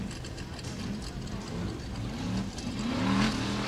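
Formula Offroad buggy's engine running and revving in short rising bursts, the revs climbing several times in the second half and loudest a little before the end.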